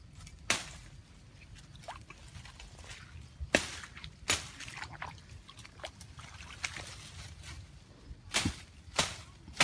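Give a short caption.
Footsteps wading through shallow muddy water: irregular splashes and sloshes.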